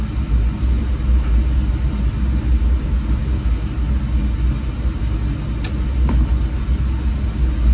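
Steady low rumble throughout, with a faint click about five and a half seconds in and a weaker one just after.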